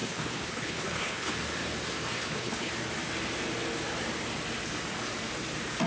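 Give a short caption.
Steady rushing hiss of aerated, bubbling water in a holding tank.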